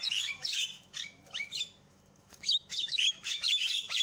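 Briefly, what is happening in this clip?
Javan myna giving bursts of harsh, rapid chattering calls.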